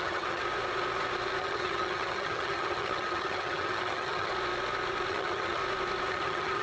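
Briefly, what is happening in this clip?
Milling machine spindle running steadily while an end mill rough-cuts a pocket in aluminium plate.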